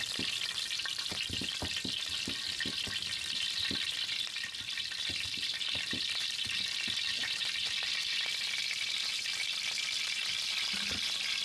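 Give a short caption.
Hot oil sizzling in a steel wok, growing steadily louder, with a metal wok spatula scraping and knocking against the pan.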